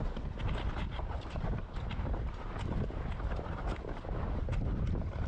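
Wind buffeting the microphone, with the irregular crunch and swish of gliding snowshoes (skishoes) shuffling along a packed snow trail.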